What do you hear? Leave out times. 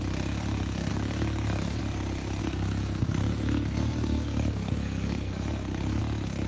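ATV (quad bike) engine running, its low engine note swelling and easing as the throttle changes while riding along a dirt trail.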